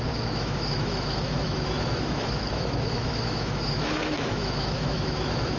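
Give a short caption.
Crickets chirping steadily in the background over a low hum.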